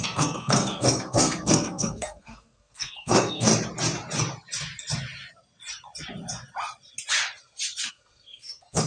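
Tailor's shears cutting through trouser fabric on a table, a run of crisp snips in quick clusters with short pauses between strokes.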